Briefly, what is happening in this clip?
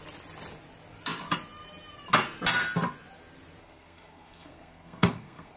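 National 12V cordless drill-driver running under load, driving a screw into a steel square tube.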